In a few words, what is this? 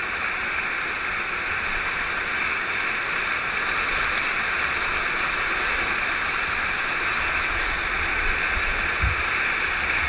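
river rapids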